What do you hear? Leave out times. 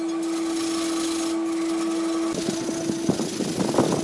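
Sandpaper rubbed by hand over the steel edges of an axe head cut from a motorcycle brake disc: irregular short rasping strokes. A steady machine hum runs underneath.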